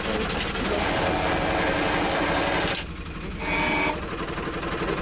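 Road core-drilling rig and its machinery running steadily with a rapid mechanical rattle. About two and a half seconds in, the sound drops abruptly and carries on quieter.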